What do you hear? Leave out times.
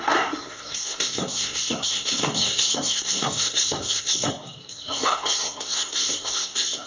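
A dull kitchen knife, freshly wetted, being sharpened by rubbing it back and forth on a flat block: a rapid, rough, high scraping, broken by brief pauses.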